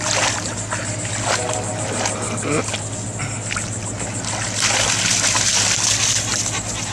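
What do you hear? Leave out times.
A standard poodle wading and splashing through shallow river water.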